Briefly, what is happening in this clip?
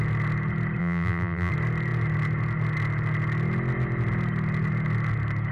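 Engine of an off-road vehicle, heard on board while it drives a rough dirt trail.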